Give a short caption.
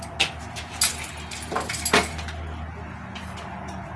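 Scattered clicks, knocks and rustling of someone handling things at a vehicle's open door and leaning into the cab.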